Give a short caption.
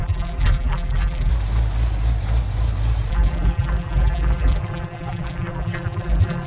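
GM LSA supercharged 6.2-litre V8 running at a steady idle.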